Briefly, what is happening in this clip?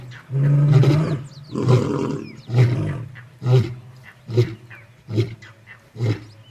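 Male lion roaring: two long, deep roars.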